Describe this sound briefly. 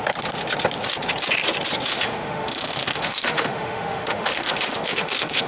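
A hand tool scraping against a wooden MDF subwoofer enclosure in bursts of rapid strokes, with short pauses between bursts, over a steady hum.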